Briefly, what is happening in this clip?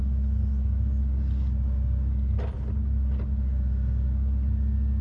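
Cat 309 excavator's diesel engine and hydraulics running steadily under load while digging and swinging, heard from inside the cab, with a higher hum that comes and goes.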